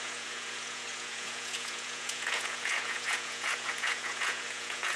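Chopped vegetables frying in oil and butter in a stainless steel skillet, a steady sizzle. From about two seconds in, a hand salt grinder twisted over the pan gives a run of sharp clicks, a few a second.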